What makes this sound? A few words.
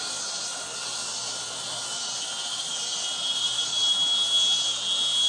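insects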